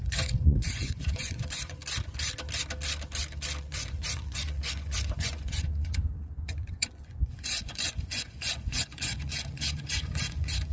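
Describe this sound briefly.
Ratchet wrench clicking as the 13 mm mounting bolts of a new EGR valve are tightened down: two long runs of fast, even clicks.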